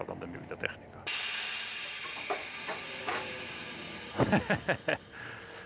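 Compressed air hissing out of a semi-trailer's air system when a valve in the suspension bracket is worked by hand. The hiss starts suddenly and loudly about half a second in and fades slowly over about three seconds, followed by a few short clicks.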